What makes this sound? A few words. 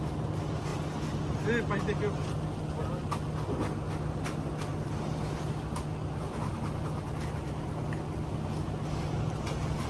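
concrete mixer truck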